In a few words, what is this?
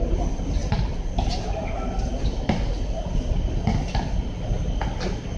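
basketball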